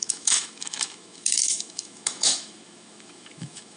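Sharp clicks and snaps of a hand tool on small metal hard-drive parts: a few clicks, a quick rattle of clicks about one and a half seconds in, and a loud snap around two and a half seconds, with a soft knock near the end.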